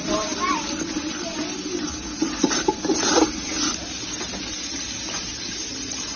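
Metal ladle stirring a pot of bubbling chicken curry over a wood fire, with a steady sizzle from the pot. About two and a half to three and a half seconds in, the ladle knocks and scrapes against the metal pot several times.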